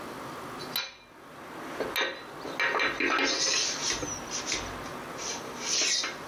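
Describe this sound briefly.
Light metal clinks and taps from a piston and piston rings being handled in the cylinder bores of a Bedford RL six-cylinder engine block while the ring end gaps are checked.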